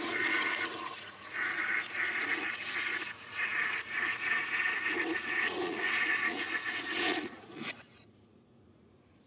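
Toilet flush played backwards: loud rushing, swirling water that swells and then cuts off suddenly about eight seconds in, leaving faint room tone.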